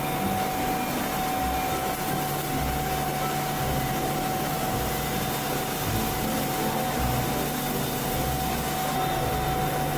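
Steady machinery noise on a food-factory floor: a constant hiss with a steady whine running through it, and low rumbles that come and go.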